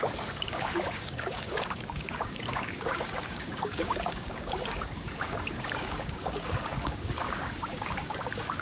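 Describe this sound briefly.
Steady rustling and crackling of grass and soil as the cat moves about.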